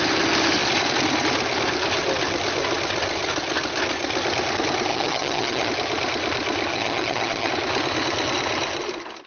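Harley-Davidson Sportster's V-twin engine running at low speed as the motorcycle rolls slowly into a car park and stops. The engine sound cuts off shortly before the end.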